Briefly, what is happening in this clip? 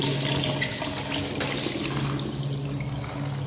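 Tap water running onto a sneaker in a sink as a hand turns and rubs it to rinse out soap water, with a few short knocks as the shoe is handled.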